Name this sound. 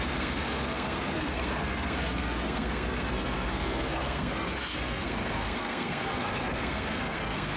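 outdoor ambience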